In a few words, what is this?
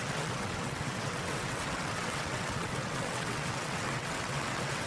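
rushing water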